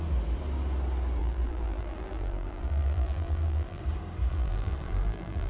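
John Deere 5075E tractor's diesel engine running under load as it pulls a plough through the soil, heard up close, with a heavy low end that swells and drops unevenly.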